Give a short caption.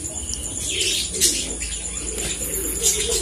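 Aviary birds calling.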